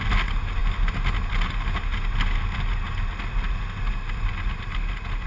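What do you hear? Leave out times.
Motorcycle on the move heard from a helmet-mounted camera: a steady rush of wind over the microphone with engine and road rumble underneath.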